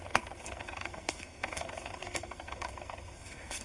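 Japanese Pokémon trading cards handled and flipped through in the hand: light clicks, taps and rustles of cards sliding over one another, with one sharper click about a third of a second in.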